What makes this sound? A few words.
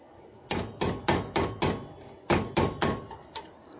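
hammer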